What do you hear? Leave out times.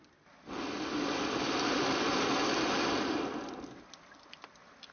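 Air blown through a telescoping pocket bellows tube into the glowing coals of a small wood-burning folding stove: three long rushing blows, the first building up gradually.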